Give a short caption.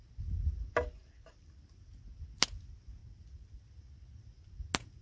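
A wooden spoon clicking and knocking against the pan and the hollowed pineapple shell while chicken fajita filling is scooped in: about six sharp, separate knocks spread out.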